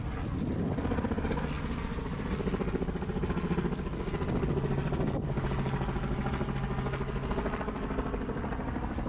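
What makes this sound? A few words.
engine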